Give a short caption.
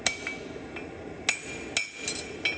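Blacksmith's hand hammer striking hot steel on an anvil in bursts of quick, evenly paced blows, each strike ringing.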